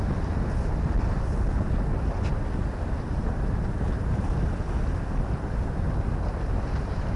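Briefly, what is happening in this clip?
Wind buffeting the microphone: a loud, rough low rumble that rises and falls without a break.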